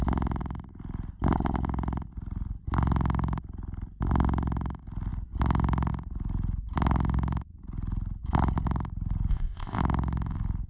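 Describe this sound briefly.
Domestic cat purring close to the microphone.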